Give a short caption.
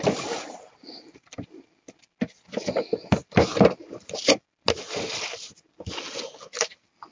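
Shrink-wrapped cardboard boxes being lifted, slid and set down on a table: scattered rustles, scrapes and light knocks.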